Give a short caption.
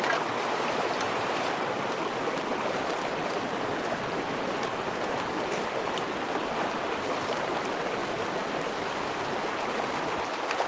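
Shallow, stony stream running steadily.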